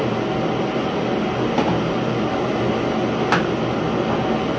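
Propane heater running with a steady roar, with a sharp click about three and a half seconds in.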